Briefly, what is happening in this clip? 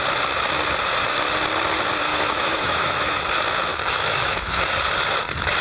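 Onboard sound of an HPI WR8 Flux 1/8-scale brushless electric RC rally car driving: a steady rush of motor, drivetrain and tyre noise with frequent knocks as the chassis hits bumps.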